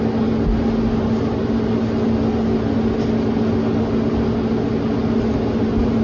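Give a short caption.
Steady mechanical hum with a constant low tone and an even hiss, with a few faint soft bumps.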